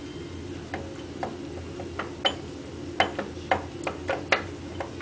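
Irregular light metallic clicks and knocks, about a dozen, as a cast-iron bracket on a Hendey lathe headstock is rocked and worked loose by hand, starting about half a second in, over a steady low hum.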